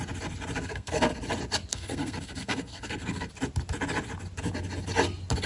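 Lamy Logo fountain pen's medium steel nib moving quickly across paper in fast handwriting, a faint run of short, irregular pen strokes.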